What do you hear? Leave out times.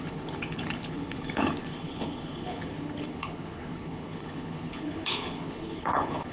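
Thick spiced curd poured from a glass bowl over soaked urad dal vadas in a steel bowl, with a few light clinks and knocks of glass and spoon against the steel bowl.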